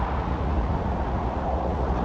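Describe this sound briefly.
Steady, loud wind noise buffeting the microphone during a paraglider flight, a rushing rumble heaviest in the low end.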